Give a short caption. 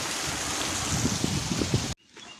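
Small waterfall of water spilling over a gabion wall.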